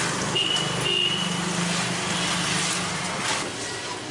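Road traffic: a motor vehicle's engine running with a steady low hum that swells about one and a half seconds in, and a brief high tone about half a second in.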